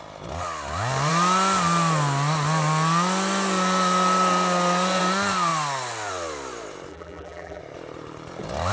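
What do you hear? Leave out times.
Two-stroke chainsaw cutting through a felled tree trunk.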